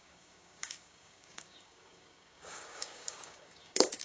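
Lighting up a smoke with a lighter: a couple of faint clicks, a breathy draw of smoke about three seconds in, and a sharp click near the end.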